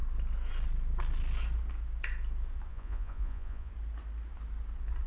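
Close-miked chewing and biting of a chewy fried tapioca cireng filled with shredded chicken: soft, sticky squishing mouth sounds broken by a few sharp bite clicks. A steady low hum runs underneath.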